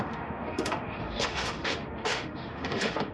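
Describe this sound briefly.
Push mower being lowered from its side back onto its wheels on concrete.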